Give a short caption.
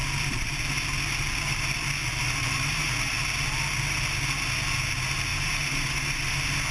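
Motorcycle running at steady highway cruising speed, its engine under a loud, even rush of wind that holds without change.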